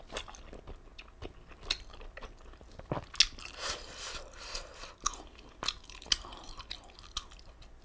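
Close-miked chewing of a mouthful of steamed chicken momo: irregular small clicks and smacks of the mouth.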